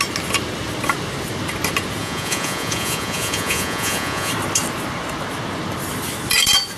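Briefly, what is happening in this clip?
Scattered metallic clinks and taps as a slotted metal rail is handled on the plastic top of an engine, a few louder clanks among them.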